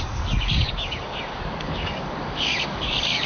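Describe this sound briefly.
Bluebird fledglings begging: short, harsh calls repeated over and over in quick runs while the adult female feeds them.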